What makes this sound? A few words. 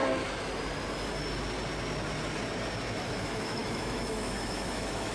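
diesel locomotive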